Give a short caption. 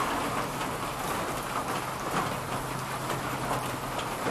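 Thunderstorm.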